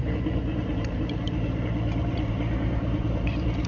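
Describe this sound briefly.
Small long-shaft outboard motor on a wooden boat running under way with a steady, even hum.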